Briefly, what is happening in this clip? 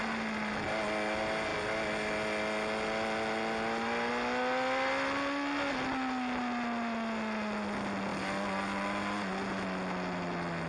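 Sport motorcycle engine and exhaust, heard from a camera mounted on the bike, its pitch rising and falling with the throttle through a series of bends.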